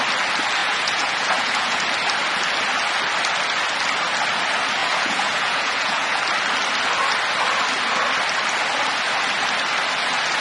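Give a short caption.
Steady rain falling: an even hiss, with a few sharper drop ticks now and then.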